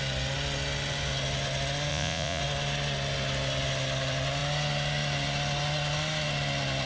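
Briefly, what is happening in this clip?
Gas-powered two-stroke power cutter (concrete-saw power head) fitted with a trenching chain arm, running steadily at a constant high speed with a slight waver in pitch.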